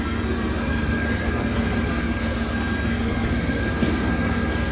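Fire apparatus diesel engines running steadily, a constant low drone with a thin, steady high whine over it; the hum in the middle grows stronger about a second in.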